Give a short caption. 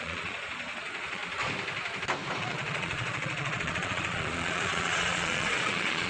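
Street traffic with vehicle engines running.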